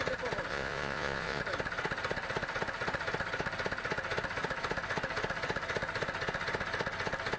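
Ursus C-360 tractor's four-cylinder diesel engine idling steadily with a rapid, even diesel knock, running smoothly after its rebuild and injection-pump work. The rocker gear is exposed, so the valve train's clatter comes through.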